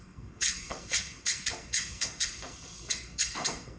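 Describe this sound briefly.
Compressed air let into a rear air spring in about a dozen short, sharp hisses, some in quick succession, as the air suspension is pumped back up from full bump.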